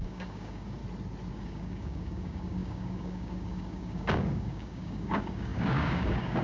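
Car engine idling with a steady low hum, two sharp car-door slams about a second apart a little after halfway, then louder engine noise as it moves off.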